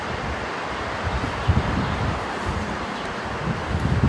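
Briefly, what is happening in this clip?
Wind buffeting the camera microphone.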